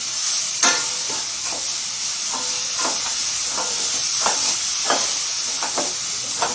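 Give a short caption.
Wooden spatula scraping and knocking against a stainless steel pan as chopped tomatoes are stirred into browned onions cooked without oil, over a steady sizzle.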